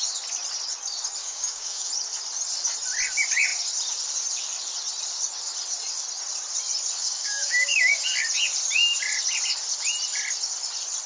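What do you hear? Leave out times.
Birdsong.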